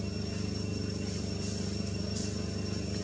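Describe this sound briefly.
Steady low drone of a running engine, holding the same pitch throughout, with a faint steady high whine above it.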